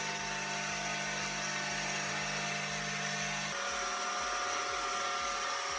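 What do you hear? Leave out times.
Hwacheon Hi-TECH 230 CNC lathe turning and cutting a steel pinion blank under coolant spray.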